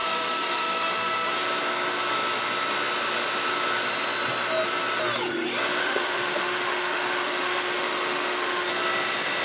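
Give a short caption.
Electric hydraulic pump of a jeweller's hydraulic press running steadily with a whine, driving the ram to press a silver blank into an impression die.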